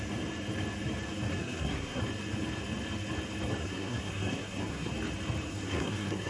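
Electrolux EWC1050 washing machine tumbling towels in its first rinse: a steady motor hum under a dense, uneven churning of water and wet laundry in the drum.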